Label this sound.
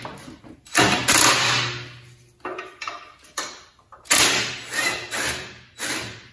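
socket wrench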